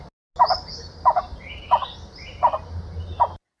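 Blue-bearded bee-eater calling: a run of short, low, harsh notes, about one every two-thirds of a second. Thinner, higher gliding notes sound behind them, over a faint low hum.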